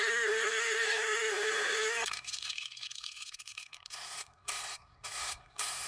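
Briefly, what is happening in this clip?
A handheld rotary tool runs with a steady high whine and grinds and polishes metal in three long runs, each a little higher in pitch than the last.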